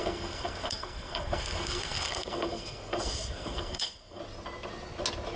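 Sharp clicks and knocks from handling metal studio light fixtures: one about half a second in and a louder one about three and a half seconds in, with a smaller one near the end.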